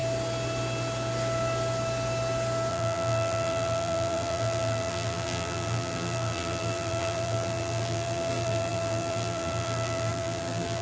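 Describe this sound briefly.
Steady high-pitched machine whine over a low electrical hum, the whine swelling and fading slightly.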